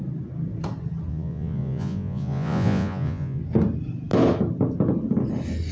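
A few light clicks and handling knocks over a low steady hum, with one sharp, louder knock about four seconds in.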